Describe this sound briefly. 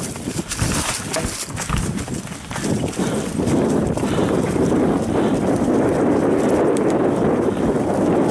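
Giant Trance mountain bike ridden fast over dirt singletrack strewn with dry fallen leaves: tyres rolling and crunching through the leaves, with knocks and rattles from the bike over bumps.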